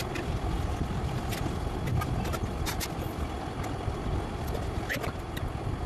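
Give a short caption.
Ballpoint pen ticking and scratching on paper in a few short strokes.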